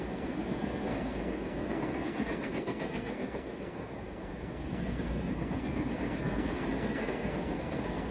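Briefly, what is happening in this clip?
Freight train cars (tank cars and covered hoppers) rolling past close by.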